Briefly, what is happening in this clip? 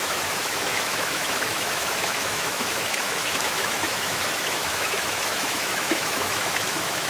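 Shallow mountain stream babbling over granite boulders: a steady, even rush and splash of water.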